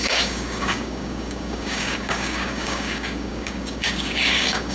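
Pages of a paper book being handled and turned: a sharp tap near the start, a few light clicks, and a brief paper rustle a little after four seconds in.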